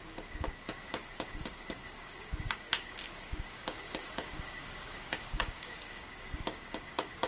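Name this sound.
screwdriver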